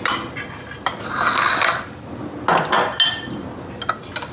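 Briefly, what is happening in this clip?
Metal serving spoons clinking and scraping against ceramic plates and bowls as food is dished out. Scattered clinks and knocks.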